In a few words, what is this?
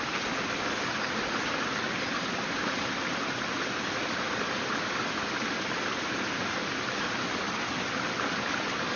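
stream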